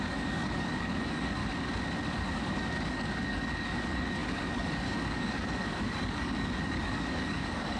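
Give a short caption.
MiG-15 two-seat trainer's jet engine running steadily on the ground, a loud rushing noise with a steady high-pitched whine over it.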